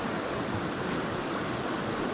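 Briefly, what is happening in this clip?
Rushing stream water, a steady, even noise.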